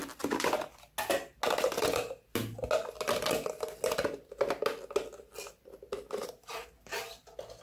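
Thin clear plastic slime container crinkling and crackling as hands squeeze and tip it, in a dense run of irregular crackles that starts suddenly and thins out toward the end.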